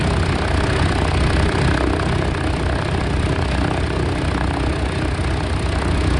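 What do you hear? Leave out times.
Boeing B-17G bomber's Wright R-1820 Cyclone radial engines idling on the ground, heard from inside the fuselage as a loud, steady, deep drone.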